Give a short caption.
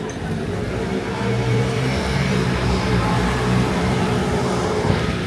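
A car passing close by on a wet street.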